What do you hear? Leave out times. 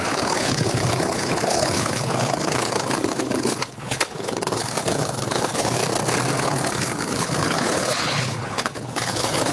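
Skateboard wheels rolling over rough brick and concrete paving, a loud, steady grinding rumble.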